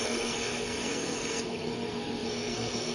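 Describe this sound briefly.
Wood lathe running with a steady motor hum while a turning gouge cuts the spinning wooden mallet blank.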